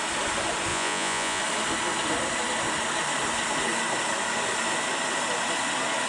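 Steady background chatter from a crowd of onlookers over a continuous mechanical drone, with a faint, unchanging high whine.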